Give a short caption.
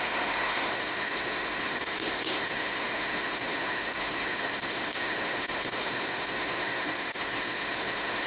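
A steady high-pitched insect trill over a faint hiss, with scattered sharp clicks throughout.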